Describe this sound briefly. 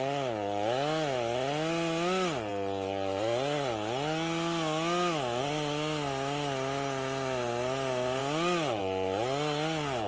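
Chainsaw cutting into the trunk of a standing tree, its engine pitch rising and falling as the chain bites and frees in the wood.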